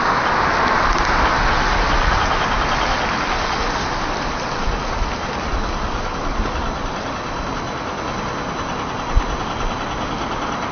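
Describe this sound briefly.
Steady rushing noise of passing vehicles in a city street, swelling and easing slowly.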